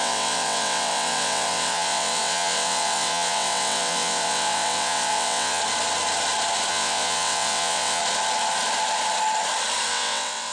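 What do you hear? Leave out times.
Milling machine running a 5 mm end mill through brass.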